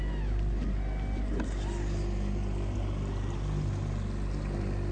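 Honda four-stroke outboard motor running steadily at trolling speed, a constant low hum, with water rushing past the hull.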